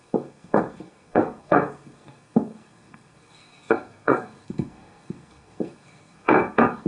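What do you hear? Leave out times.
Wooden rolling pin rolling out bagel dough on a silicone baking mat.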